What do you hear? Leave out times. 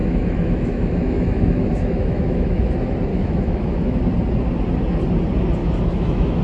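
Steady low rumble of the Sunflower Kirishima car ferry's engines and machinery, heard from the open deck as the ship moves through the harbour.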